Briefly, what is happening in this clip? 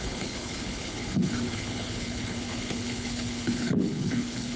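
Steady hiss with a low hum.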